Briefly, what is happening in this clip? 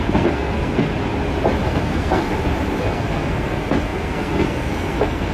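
Electric suburban train rolling out of the station.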